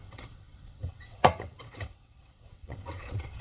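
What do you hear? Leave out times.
Irregular mechanical clicks and knocks.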